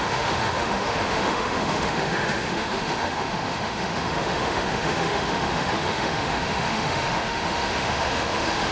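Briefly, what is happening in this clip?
Freight train cars rolling past close by.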